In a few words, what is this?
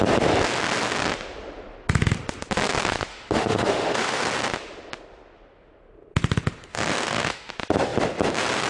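fireworks cake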